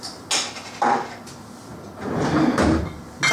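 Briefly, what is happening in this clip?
A wooden lectern's under-shelf compartment being opened and rummaged in: several sharp knocks and clunks of wood and objects being handled.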